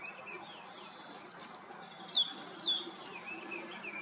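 A small bird singing: a quick, varied run of high chirps and whistles, several notes sweeping sharply downward, with fainter calls before and after.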